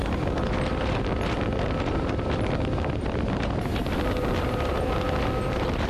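Wind buffeting the GoPro's bare built-in microphone while a motorcycle cruises at a steady road speed, a steady rumble and hiss with the engine's note faintly underneath and holding steady.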